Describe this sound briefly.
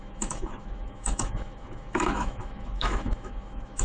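Computer mouse clicking, about seven short sharp clicks at uneven intervals while files and dialog buttons are selected on screen.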